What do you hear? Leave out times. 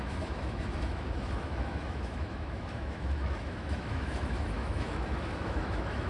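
Freight train's tank cars and covered hoppers rolling past: a steady rumble of steel wheels on the rail with a fast clickety-clack, and a couple of brief high squeals from the wheels.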